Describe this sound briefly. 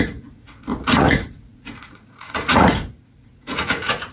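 Hand-carving work on a wooden bass body.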